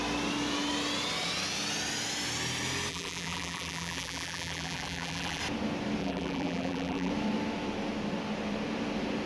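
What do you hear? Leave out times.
Volkswagen Passat B6 running hard on a chassis dynamometer during a power run: engine and rollers whine under load.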